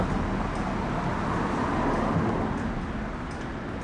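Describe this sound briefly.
Busy city street traffic, with vehicles driving past one after another so that the noise swells and eases several times.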